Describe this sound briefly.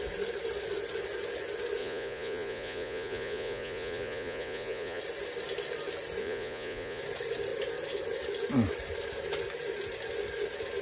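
Water tap running steadily into a sink.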